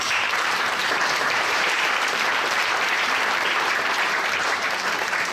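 Audience applauding: dense, steady clapping that breaks out suddenly.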